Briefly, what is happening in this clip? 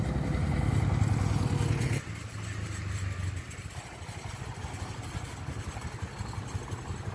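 Single-cylinder diesel engine of a homemade three-wheel công nông farm truck running steadily.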